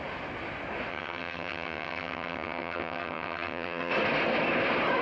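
Steam locomotive and its train running into a station, the noise growing louder from about halfway through as it draws near.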